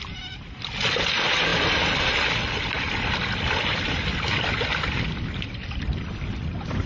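Water gushing and splashing out of a large bag hauled up from a well as it is emptied into a concrete trough. It swells suddenly about half a second in and keeps pouring, with one sharp click about two and a half seconds in.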